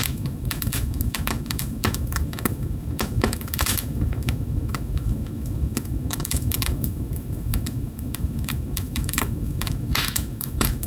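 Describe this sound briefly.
Wood campfire crackling.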